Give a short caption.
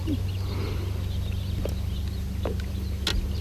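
A hooked smallmouth bass splashing at the water's surface beside the boat as it is grabbed by hand.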